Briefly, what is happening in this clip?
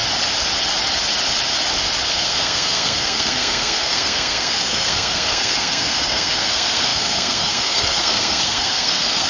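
Water cascading down a wide stepped rock-wall waterfall: a steady, even rush of falling water.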